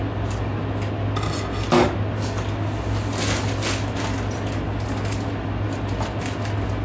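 Kitchen knife and utensil clatter: one sharp clack about one and a half seconds in, then lighter clicks and soft plastic rustling as chopped bell pepper goes into a zip-top bag. A steady low hum runs underneath.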